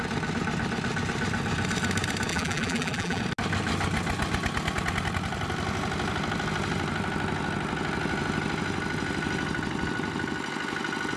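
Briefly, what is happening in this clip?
Single-cylinder diesel engine of a Kubota RT120 two-wheel power tiller running steadily, with a rapid, even firing beat.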